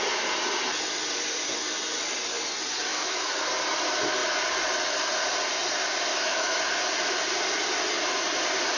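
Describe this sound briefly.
Hand-held hair dryer running steadily as it blows on a person's hair.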